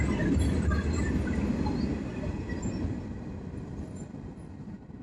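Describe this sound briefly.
Freight train gondola cars rolling past on steel rails, wheels thumping over rail joints with scattered short squeaks and clinks. The sound fades away as the last cars go by.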